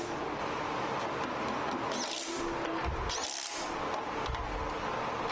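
Cordless power driver running down the oil pan bolts on a big-block Chevy engine, in several runs with short breaks between them.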